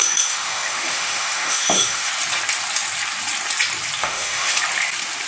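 Beaten egg sizzling in a hot frying pan: a steady hiss with a few small clicks, easing off near the end.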